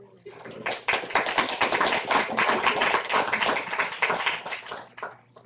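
Audience applauding: the clapping starts about half a second in, holds steady, and dies away at about five seconds.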